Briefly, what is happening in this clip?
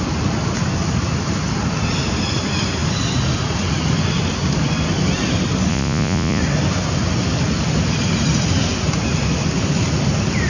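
Steady low background rumble with no clear single source, and faint short high-pitched sounds now and then.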